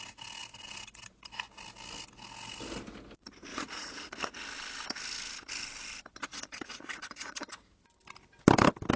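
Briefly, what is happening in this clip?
Steel vise parts being worked by hand: scraping and rubbing as the fixed jaw's key is deburred, with scattered sharp clicks and knocks as parts are handled and set down. The sounds come in short separate stretches with a few brief silent gaps between them.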